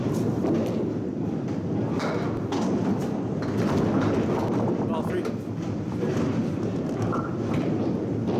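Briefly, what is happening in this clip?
Candlepin bowling alley din: a steady rumble of balls rolling on wooden lanes, with frequent sharp knocks and clatters of small pins falling, under a babble of voices.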